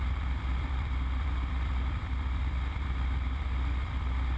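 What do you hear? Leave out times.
Yak-52's Vedeneyev M-14P nine-cylinder radial engine running steadily in flight, heard from inside the cockpit as a loud, steady low drone.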